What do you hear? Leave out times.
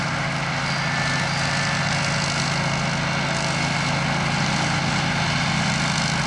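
Grillo Climber 9.21 ride-on mower's engine running steadily under load while it mows long grass.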